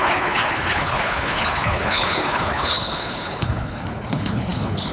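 Basketball game in a gym: a ball being dribbled and sneakers squeaking briefly on the court over steady background noise in a large hall.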